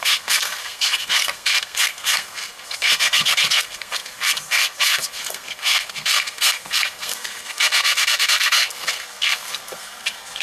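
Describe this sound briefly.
Nail buffer block rubbing back and forth over a fingernail in quick strokes, smoothing off any jagged spots left after filing. The strokes come in runs.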